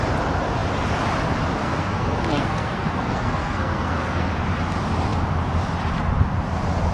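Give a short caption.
Steady low rumble of outdoor background noise, like road traffic.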